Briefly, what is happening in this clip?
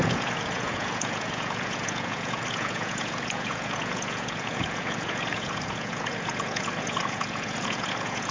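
Steady trickling of running water in a small stream.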